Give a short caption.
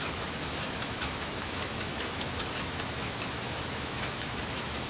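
Holland lop rabbit chewing timothy hay: a quiet, quick run of little snapping crunches.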